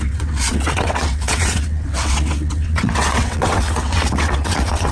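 Paper banknotes rustling and flicking in the hands as bills are counted and shuffled, with soft crinkling from a plastic binder pocket as a placeholder note is handled.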